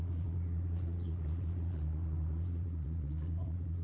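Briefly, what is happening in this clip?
Jaguar XK8's V8 engine idling steadily, a low, even rumble.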